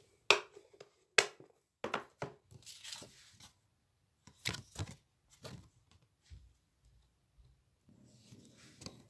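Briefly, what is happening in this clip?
Hands handling a clear plastic tackle box and its cardboard packaging.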